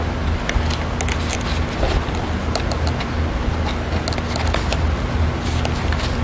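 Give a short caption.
Light taps and rustles of a handmade junk journal being turned over and handled on a tabletop, over a steady low hum.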